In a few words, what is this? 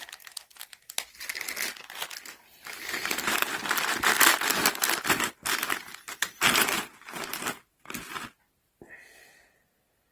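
plastic bag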